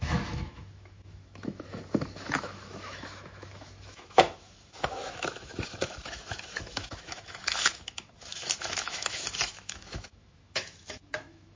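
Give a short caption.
Glassware and drink-making handling sounds: clinks, taps and rustles, with liquid sounds.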